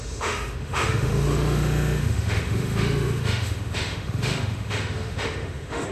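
A motorcycle engine running close by, a low drone that swells about a second in and eases off toward the end. Over it are footsteps on paving, about two steps a second.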